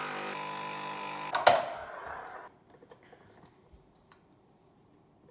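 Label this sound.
coffee machine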